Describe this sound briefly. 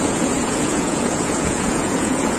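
Steady rushing of a large, fast-flowing river.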